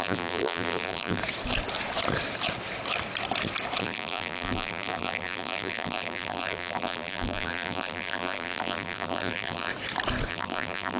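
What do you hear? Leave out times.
Bernese mountain dog licking frozen yogurt out of a small cup held to its mouth.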